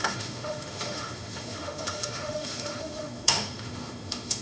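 A spoon stirring a thick milk-and-flour white sauce in a saucepan, scraping softly round the pan, worked fast to keep lumps from forming. About three and a half seconds in the spoon knocks loudly against the pan, and near the end it clacks against the pan quickly and evenly, three or four times a second.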